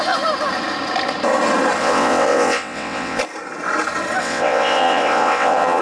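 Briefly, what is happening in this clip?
Skateboard wheels and trucks scraping and rolling on rough stone and concrete, with sharp clacks of the board striking the ground.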